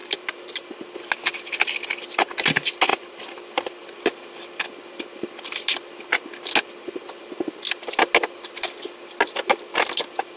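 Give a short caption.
Sped-up sound of tidying a workbench: rapid clicks, taps and small rattles of objects being picked up and set down, with a few short bursts of rustling, over a faint steady hum.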